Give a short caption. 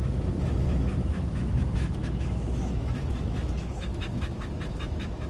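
Steady low rumble of a van driving over packed snow, heard inside the cab, with a dog panting.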